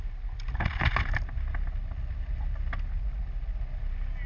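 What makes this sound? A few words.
boat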